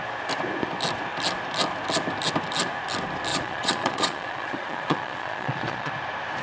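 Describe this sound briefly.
Handling noise from work on hoses and fittings under a car's hood: light clicks and rubbing.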